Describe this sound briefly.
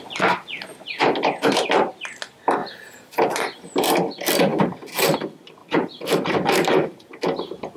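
Ratchet with a T15 Torx bit clicking in quick, irregular runs with short pauses as it backs out the screws holding a pickup's taillight housing.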